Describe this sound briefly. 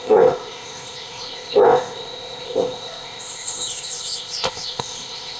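Outdoor dawn birdsong.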